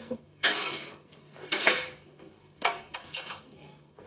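Kitchen pots and utensils clattering and clinking in several separate bursts, as they are handled and set down.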